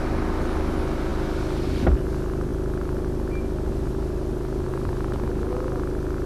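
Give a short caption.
BMW 520d F10's four-cylinder turbodiesel running steadily with an even hum that holds one pitch.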